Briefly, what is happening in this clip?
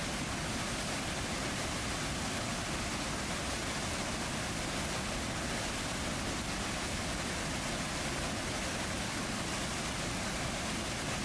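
White water rushing through a narrow rock gorge: a loud, steady wash of noise that does not change.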